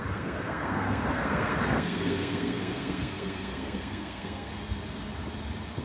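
Steady running noise of a vehicle in motion, with a higher hiss that drops away suddenly about one and a half seconds in.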